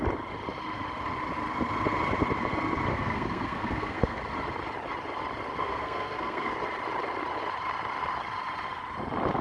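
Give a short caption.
Motorcycle on the move, heard from the pillion seat: a steady engine hum with a faint high whine, mixed with road and air noise and a few brief knocks.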